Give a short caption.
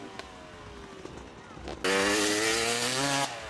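Motocross dirt bike engine revving in loud bursts, its pitch sweeping up and down.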